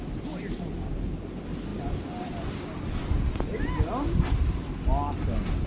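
Wind buffeting the microphone with a low rumble while riding an open chairlift, and a few faint short high chirps about one and a half, three and a half and four and a half seconds in.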